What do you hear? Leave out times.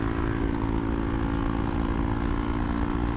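Hero Xpulse 200 4V's single-cylinder engine running through a Norifumi Noctus T5 aftermarket exhaust, the note held fairly steady with small rises and falls in pitch.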